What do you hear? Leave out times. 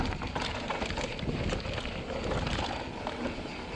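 Mountain bike riding fast down a rocky dirt singletrack: steady tyre noise on the dirt with frequent knocks and rattles from the bike over rocks and roots, and wind buffeting the camera microphone.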